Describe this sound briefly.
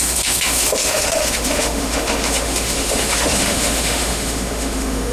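JCB JS140 tracked excavator's diesel engine running steadily after a brief silence.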